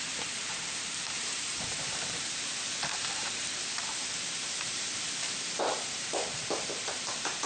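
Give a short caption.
Sliced zucchini and red bell pepper sizzling steadily in a hot skillet.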